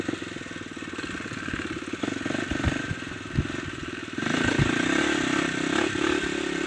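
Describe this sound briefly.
Dirt bike engine revving up and down again and again as the throttle is opened and closed, with knocks and rattles from the bike over bumps.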